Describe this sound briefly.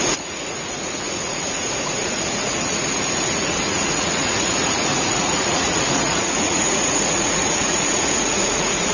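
Steady outdoor forest ambience: an even rushing hiss like running water, under a high, steady shrill drone. The mix shifts slightly a few times.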